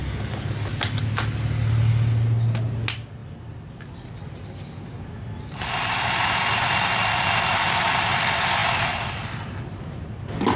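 Cordless drill of a five-in-one combo tool set run with no load for about three and a half seconds, starting abruptly and then dying away. A few sharp plastic clicks from handling the tool and its attachments come before the run and again near the end.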